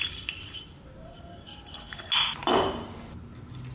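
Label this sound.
metal scraping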